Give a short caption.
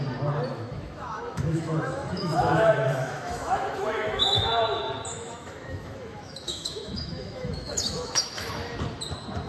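A basketball bouncing on a hardwood gym floor.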